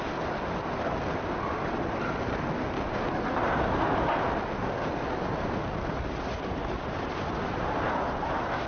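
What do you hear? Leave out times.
Hurricane-force wind and driving rain blowing hard, buffeting the microphone.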